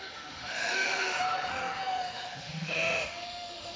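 Sheep bleating twice: a long bleat about a second in and a shorter one near the three-second mark.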